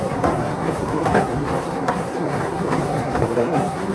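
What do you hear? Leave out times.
Motorized treadmill running, with a steady motor and belt whine under a runner's quick, even footfalls striking the belt.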